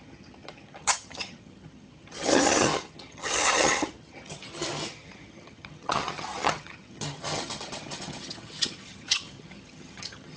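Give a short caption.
A person slurping and eating black-bean-sauce noodles (gan-jjajang) with chopsticks: about a dozen short, loud, noisy slurps at irregular intervals, with quieter chewing between them.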